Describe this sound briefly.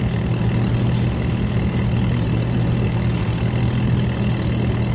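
Boat engine idling steadily at low speed, an even low hum.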